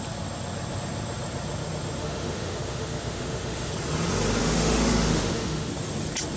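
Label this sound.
vehicle engine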